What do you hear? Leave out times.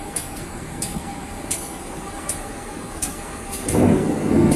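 CC203 diesel-electric locomotive idling at a standstill.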